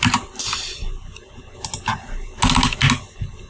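Typing on a computer keyboard: a few short runs of key clicks as a word is typed.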